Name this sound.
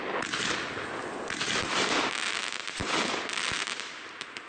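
firework battery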